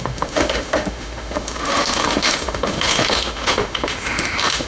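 Thin clear plastic bag crinkling and crackling in the hands as a small action-figure accessory is unwrapped from it, with scattered light clicks; the crinkling gets busier and louder about halfway through.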